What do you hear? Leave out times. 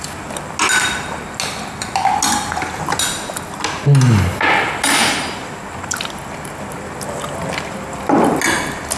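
Tableware sounds at a meal: forks clinking on a plate and glasses being handled and set down on a table, with drinks being sipped. About half a dozen separate sharp knocks and clinks come with short quiet gaps between them.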